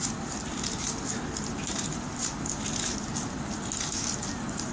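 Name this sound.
scissors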